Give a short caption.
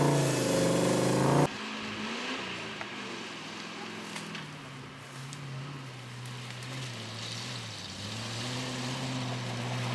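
Engines of mud-covered off-road 4x4 trucks running and revving as they crawl through deep mud, heard in several cut-together shots at different loudness.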